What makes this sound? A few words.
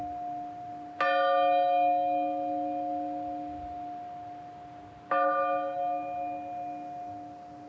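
church bell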